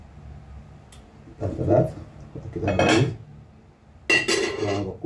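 A metal spoon clanking against an aluminium pot lid: a sharp clank with a brief metallic ring about three-quarters of the way in, followed by a smaller knock.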